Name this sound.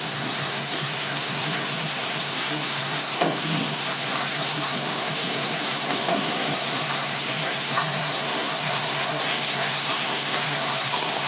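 water tap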